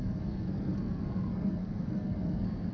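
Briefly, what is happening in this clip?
Jet airliner cabin noise heard from a window seat over the wing: a steady, even rumble of engines and airflow, strongest low down, that doesn't change.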